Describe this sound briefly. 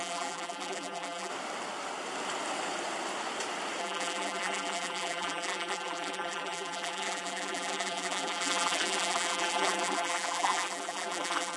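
Water splashing and churning around a Land Rover Discovery 2 as it wades through a shallow creek crossing, growing louder as the vehicle nears.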